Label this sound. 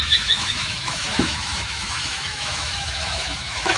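trowel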